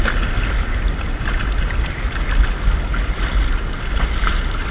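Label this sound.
creek water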